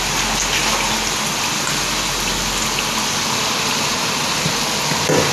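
Puff-puff dough balls deep-frying in oil: a steady sizzle with scattered small pops. Near the end, a spatula in the pot makes a quick run of loud knocks and scrapes as the fried puffs are turned and lifted out.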